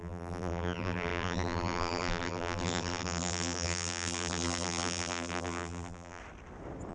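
Wind buffeting the microphone of a camera carried on a tandem paraglider flight: a loud, steady rush that swells about a second in and eases off near the end. A faint wavering high tone rises and falls briefly near the start.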